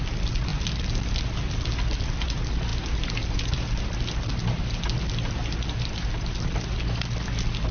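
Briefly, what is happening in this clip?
Steady rain falling, a dense patter of drops.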